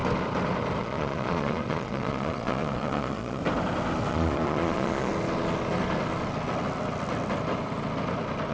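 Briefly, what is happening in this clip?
Radio-controlled aerobatic model plane's engine and propeller. A loud rushing noise comes first.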